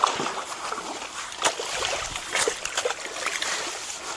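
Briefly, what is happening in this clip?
Creek water splashing and sloshing as long-handled tools are worked through a pile of sticks and brush clogging a culvert, with irregular sharp knocks and cracks.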